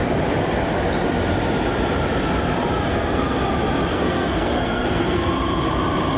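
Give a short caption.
Hohhot Metro Line 2 subway train running into an underground station. A steady rumble carries a whine that falls in pitch as the train slows.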